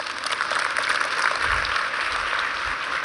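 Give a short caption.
Audience applauding.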